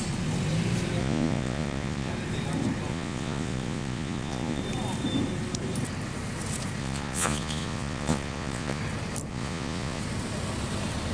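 A vehicle engine running steadily in the street, with people's voices talking indistinctly in the background and a few sharp clicks in the second half.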